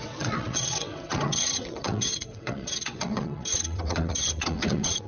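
Ratcheting wrench clicking in short irregular runs as it turns out a bolt holding the throttle control assembly to a Ford Model A's firewall.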